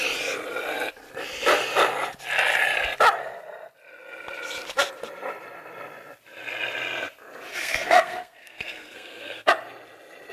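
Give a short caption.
Stray puppies growling and barking in short, repeated bursts.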